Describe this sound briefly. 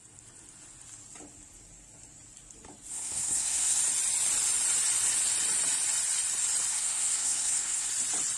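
Onions and chopped tomatoes sizzling steadily as they fry in oil in a metal pan.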